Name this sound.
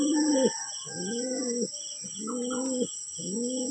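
pigeon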